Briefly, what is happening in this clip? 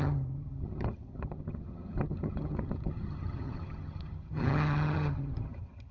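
Exhaust of a BMW Z4 3.0-litre straight-six with its rear silencer deleted, under way.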